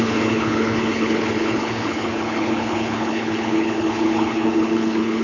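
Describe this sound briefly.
Electric countertop blender running steadily, grinding a wet chilli-and-shallot spice paste (bumbu) smooth, a loud even motor whine at an unchanging pitch.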